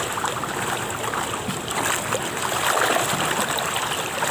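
Fast-flowing, muddy floodwater of a small stream rushing steadily, with a few small splashes from someone washing in it, the loudest about three seconds in.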